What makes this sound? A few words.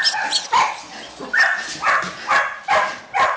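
dog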